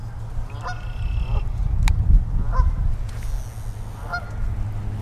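Geese honking, about five short calls roughly a second apart, over a steady low rumble.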